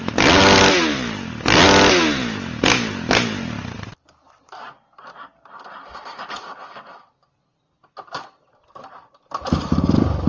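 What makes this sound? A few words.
motorcycle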